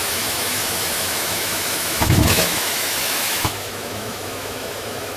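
Miele vacuum cleaner running with a steady hiss, with a brief loud gulp about two seconds in as trash and latex gloves are sucked up the hose. A sharp click follows about a second later, after which the running sound is quieter.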